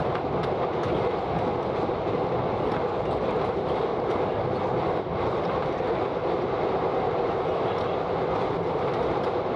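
1920s NSW CPH 'Tin Hare' railmotor running steadily along the track, heard from on board, with faint irregular clicks from the wheels going over the rail joints.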